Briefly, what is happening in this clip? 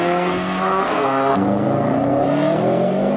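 Modified performance cars, among them a Mitsubishi Lancer Evolution and a Nissan S14 Silvia, accelerating hard one after another. Their engines rev up with rising notes that drop back at each gear change, and there are a few short sharp cracks.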